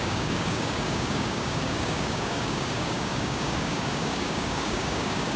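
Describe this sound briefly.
Indus floodwater rushing through the gates of Sukkur Barrage: a loud, steady noise of turbulent water during a high-flood discharge.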